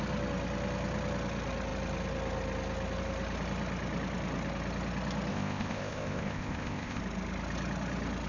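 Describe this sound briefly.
Compact tractor engine running steadily.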